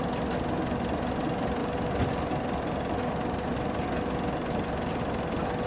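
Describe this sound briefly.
Homemade Vietnamese rice combine harvester's engine and threshing drum running steadily as it harvests, a continuous machine drone with one held tone.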